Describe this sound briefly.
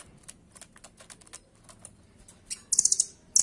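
Caged blue nuthatch giving sharp, high-pitched calls in short clustered bursts.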